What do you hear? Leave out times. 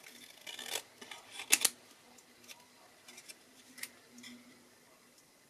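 Long scissors snipping through white card to cut out a small stamped panel: scattered quiet snips.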